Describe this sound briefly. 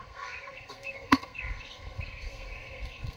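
Small birds chirping in short, repeated calls over a low wind rumble on the microphone.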